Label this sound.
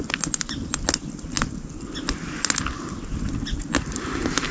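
campfire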